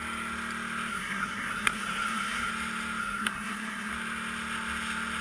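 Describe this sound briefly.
ATV engine running at a steady cruising speed, a constant drone. Several short sharp clicks or knocks come at irregular moments.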